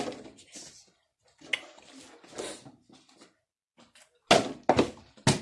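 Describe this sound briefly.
Part-filled plastic water bottle being flipped and landing with hard thunks on a wooden table.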